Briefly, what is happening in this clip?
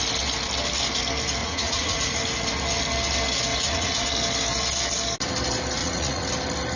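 Heavy CNC lathe (Hankook Protec 9-NC) cutting a steel forging: the spindle runs steadily while the carbide insert takes a heavy roughing cut, with a few brief sharp ticks late on from breaking chips.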